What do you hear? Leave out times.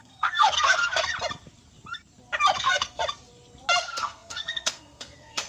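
Domestic fowl calling over and over in short calls.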